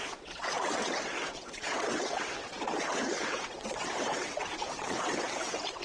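Bent shaft paddle strokes from a stand-up paddleboard: the blade swishing and splashing through the water in soft, repeated surges.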